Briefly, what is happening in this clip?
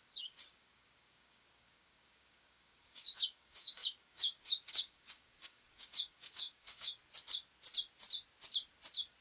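Saffron finch (canário-da-terra) singing.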